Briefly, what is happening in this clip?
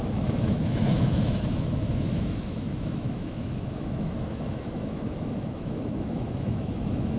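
Sea surf breaking over a rocky shore: a steady rush of churning water.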